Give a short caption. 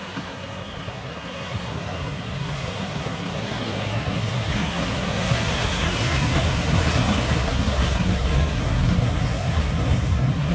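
Range Rover Sport and Jeep Wrangler Rubicon wading through deep water: engines working under load, with a steady rush and splash of water around the wheels.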